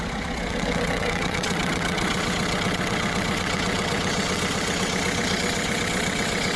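Citroën 1.6 HDi four-cylinder diesel engine idling, louder about half a second in. One cylinder is not firing; the owner puts the fault down to a cracked cylinder wall and wonders whether it is the head gasket.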